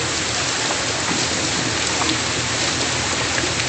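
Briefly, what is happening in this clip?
Steady hiss of rain, with a few faint ticks of drops.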